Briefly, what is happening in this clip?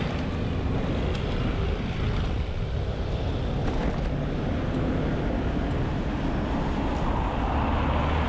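Steady city traffic and road noise heard from a moving bicycle.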